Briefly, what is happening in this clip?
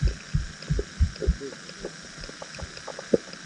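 Underwater sound from a submerged camera: a steady hiss.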